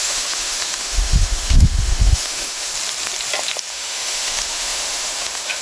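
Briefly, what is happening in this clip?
Batter-coated acacia flowers deep-frying in hot oil in a Delki electric fryer.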